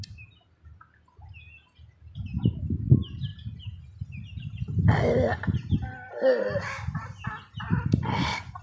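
A rooster crowing, starting about four and a half seconds in, over small birds chirping. Before it come low rumbling bumps close to the microphone.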